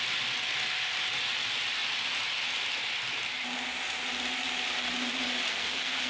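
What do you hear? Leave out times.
Model trains running on layout track: a steady rolling hiss of metal wheels on rail, with a faint low hum that comes and goes.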